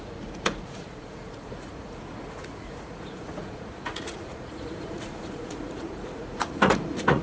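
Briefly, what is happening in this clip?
Sharp knocks and clunks of gear being handled on a pickup cap's roof rack.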